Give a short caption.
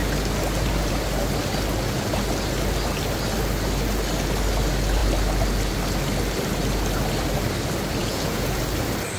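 Mountain stream flowing over boulders: a steady, even rush of water.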